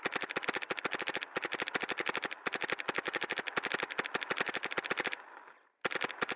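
Planet Eclipse E-Cocker paintball marker firing in uncapped semi-automatic, with no rate limit. A few single shots come first, then a long rapid string of pops. About five seconds in there is a brief pause before another rapid string starts.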